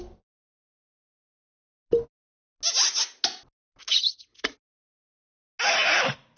Sound effects > Objects / House appliances
FOODGware Champagne Cork Pops, X5 Nicholas Judy TDC
Champagne cork pops, some three comical ones. Nickname: 'The Wine Tester's Convention'.